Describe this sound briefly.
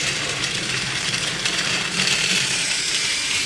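Battery-powered Fisher-Price TrackMaster toy trains running on plastic track: a steady whir and rattle of the small geared motors and wheels.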